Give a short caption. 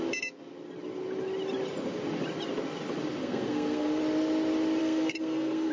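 Bus cruising at motorway speed, heard from inside the cabin: a steady engine and drivetrain drone carrying a whining hum that drifts slowly in pitch.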